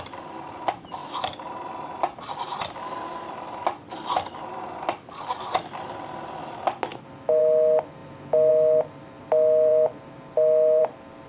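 Rotary dial of a Western Electric Princess telephone being turned and let go, its pulse clicks coming through the handset, followed about seven seconds in by a busy signal: a two-note tone beeping about once a second, six times. The line is busy because the phone is calling its own number.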